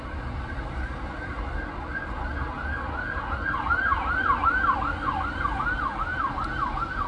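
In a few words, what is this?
ambulance siren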